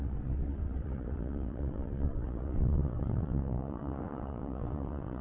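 Outdoor ambience high above the city: a steady low rumble with no clear single source, swelling briefly about three seconds in.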